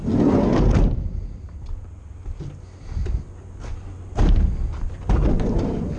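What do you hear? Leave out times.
Rustling and handling noise with a series of irregular thunks and knocks.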